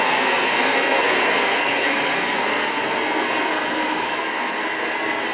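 An NSB electric commuter train departing through an underground station tunnel. The running noise of its wheels and motors echoes, then grows steadily quieter from about one and a half seconds in as the train pulls away.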